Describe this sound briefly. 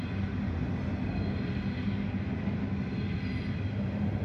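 Freight train of coal hopper wagons rolling past at steady speed: a continuous rumble of wheels on the rails with a steady low hum underneath.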